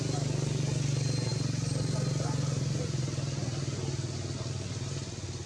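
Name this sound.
engine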